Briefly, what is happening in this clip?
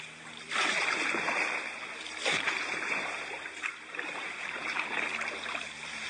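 Sea kayak paddle strokes.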